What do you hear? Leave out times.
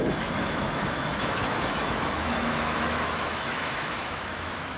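Articulated low-floor electric tram running past, its traction motors giving several falling whines over the rumble of its wheels on the rails.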